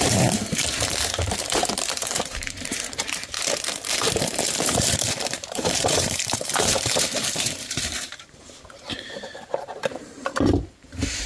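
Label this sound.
plastic film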